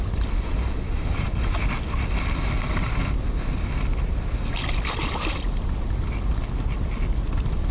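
Hooked fish splashing and thrashing at the water's surface as it is drawn in to the bank: a couple of seconds of splashing from about a second in, then a shorter, sharper burst of splashing about five seconds in.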